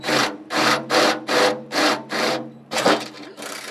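Cordless drill boring through the steel rear fender of a 1969 Massey Ferguson 135: a steady motor whine under repeated grinding rasps of the twist bit cutting metal, two or three a second. The drilling stops shortly before the end.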